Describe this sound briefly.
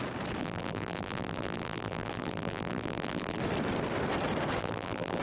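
Steady, loud rush of wind and road noise from a moving vehicle, with air buffeting the phone's microphone.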